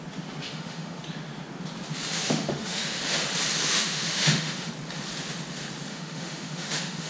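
Thin plastic carrier bag rustling and crinkling as it is handled, in several bursts, strongest in the middle, over a steady low hum.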